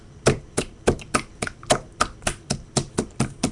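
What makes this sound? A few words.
slime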